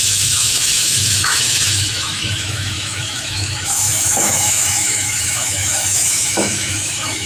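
Butter sizzling as it melts and foams in a hot nonstick pan, a steady high hiss that dips for a couple of seconds near the middle. A metal spoon scrapes and taps against the pan a few times as it pushes the butter around.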